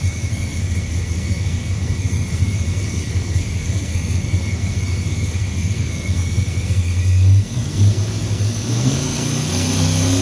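Supercharged 540 cubic inch big-block V8 running on an engine dyno, idling steadily with a thin high whine over it. Near the end it dips briefly, then its pitch climbs as the engine revs up at the start of a dyno pull.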